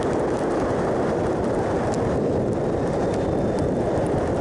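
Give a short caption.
Steady rush of wind and road noise from a 2007 Triumph Sprint ST 1050 cruising at a constant speed, with the bike's engine running under it and no change in speed.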